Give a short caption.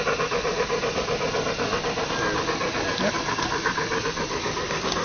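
Live-steam garden-scale Rio Grande locomotive chuffing steadily as it runs under steam, its exhaust beats coming in a fast, even rhythm over a constant hiss.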